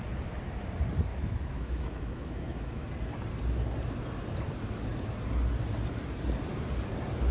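City street traffic noise: a steady low rumble of passing vehicles that swells and eases.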